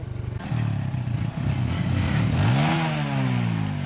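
TVS Apache motorcycle's single-cylinder engine being revved once: the pitch climbs to a peak about three seconds in and falls back toward idle.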